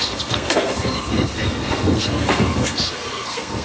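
Outdoor ambience: a steady low rumble with indistinct voices and scattered short knocks and clicks.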